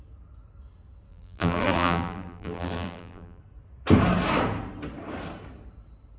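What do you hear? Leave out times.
Antique tractor engine, primed with petrol, being started.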